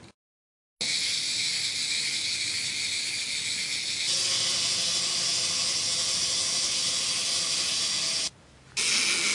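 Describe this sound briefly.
Plastic wind-up toys' spring motors and gear trains running with a steady high-pitched whirr.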